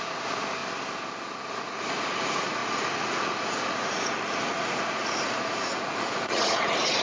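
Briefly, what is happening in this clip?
Rotary floor machine (the kind used to buff store floors) sanding down a patched hardcourt tennis court, powered by a portable generator: a steady grinding noise with a constant hum.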